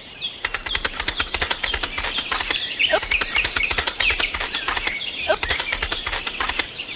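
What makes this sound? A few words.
cow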